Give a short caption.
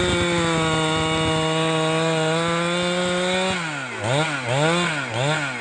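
Husqvarna 394XP two-stroke chainsaw cutting through a klumpit log at full throttle.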